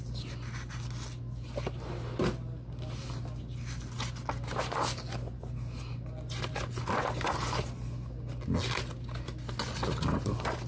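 Paper record sleeves rustling and scraping in irregular bursts as 45 rpm vinyl singles are handled, over a steady low electrical hum.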